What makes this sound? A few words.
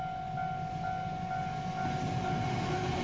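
crossing bell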